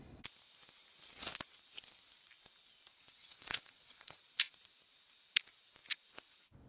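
Fast-forwarded, sped-up recording: the steady low room background cuts out about half a second in and returns near the end. In between, small handling sounds play back as a string of faint, sharp clicks and short high squeaks.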